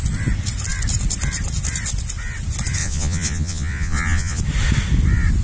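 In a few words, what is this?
bird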